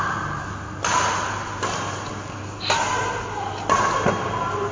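Badminton rackets striking the shuttlecock in a rally: sharp hits about a second apart, each echoing in a large hall.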